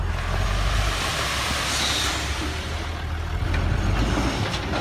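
Hyundai 5-ton dump truck's diesel engine running as the hoist tips the bed, with a rushing noise from the load of soil sliding out of the raised bed.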